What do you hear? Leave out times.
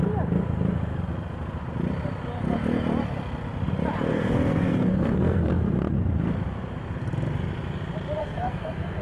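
Motorcycle engines idling and pulling away at low speed, the nearest the single-cylinder engine of a Honda CG Fan 150 fitted with an aftermarket Torbal Racing exhaust, running in a steady low rumble that swells a few times as the bikes move off. People's voices talk over it.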